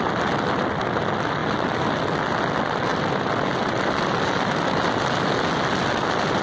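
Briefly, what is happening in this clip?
Steady rush of wind and road noise from a moving car, with wind buffeting the microphone.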